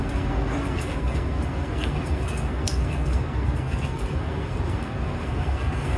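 Pestle (ulekan) grinding and rubbing a wet chili-and-palm-sugar paste in a stone cobek mortar: a steady low grinding rumble with scattered small clicks of stone on stone.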